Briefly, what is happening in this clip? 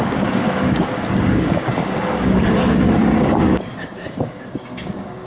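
Wind buffeting the microphone outdoors.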